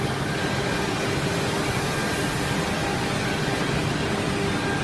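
4-axis CNC router running: a steady machine noise at an even level, with a few faint steady tones.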